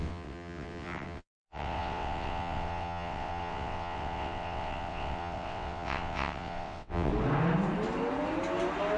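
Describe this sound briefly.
Large horizontal band sawmill running with a steady hum. After an abrupt break.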